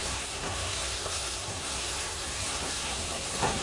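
Kulet, a spiced onion and meat stew base, sizzling steadily in a pot while a wooden spoon stirs it. There are faint ticks of the spoon and one sharper clack about three and a half seconds in.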